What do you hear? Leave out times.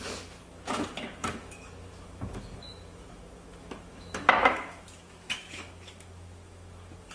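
Kitchen clatter: a cupboard door, a ceramic mug set down on the counter and a plastic bottle handled, heard as a string of separate knocks and clinks.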